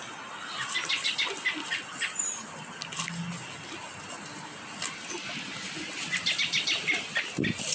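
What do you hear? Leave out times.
Arabian horse grazing close up, its teeth tearing and snipping grass in quick runs of crisp, faint clicks.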